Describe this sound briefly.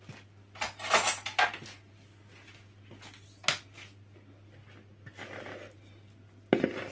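Metal spoon scraping and knocking against a mixing bowl while chocolate cake batter is scraped out. It comes in separate bouts.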